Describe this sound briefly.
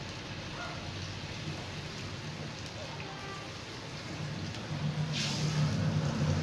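Chicken curry simmering in a wok, a steady bubbling hiss, as coconut milk is poured in from a cup.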